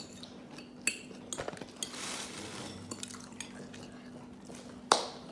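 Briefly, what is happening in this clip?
Scattered clinks and knocks of dishes and tableware being handled.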